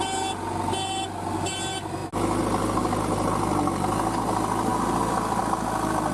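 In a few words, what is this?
vehicle engine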